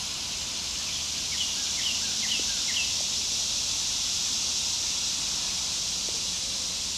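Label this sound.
insects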